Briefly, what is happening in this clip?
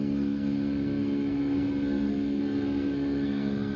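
Cabin drone of a Boeing 757-200's Rolls-Royce RB211 turbofans at climb thrust just after takeoff, heard beside the engine.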